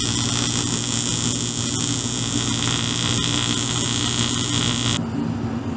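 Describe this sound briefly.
AC TIG welding arc on aluminum, with the welder set at 45 amps: a steady buzzing hum with a hiss.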